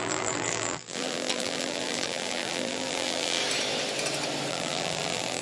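A machine running steadily with a low, even hum. It comes in about a second in, after a brief dip.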